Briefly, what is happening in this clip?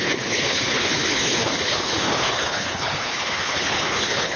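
Muddy floodwater rushing in a fast torrent, cascading over the broken edge of a washed-out road. It makes a steady, loud, unbroken rush of water.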